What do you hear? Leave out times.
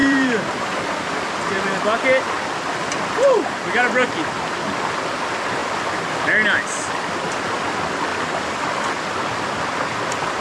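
Steady rushing of a small mountain brook running over rocks and little cascades.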